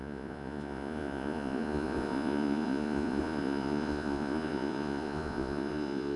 Soundscapes > Urban
voice 19-11-2025 1 tram
Tram, Rattikka, TramInTampere